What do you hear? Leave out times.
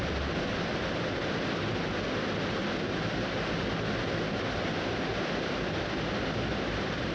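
River water rushing over a shallow, rocky riffle: a steady, even roar of flowing water.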